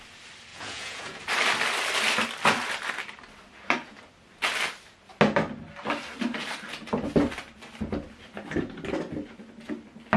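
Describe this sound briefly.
Plastic packaging rustling and crinkling as it is pulled away and handled, in irregular spells, with scattered knocks and taps of items being moved on a table.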